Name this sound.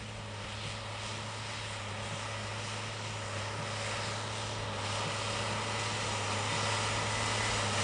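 tractor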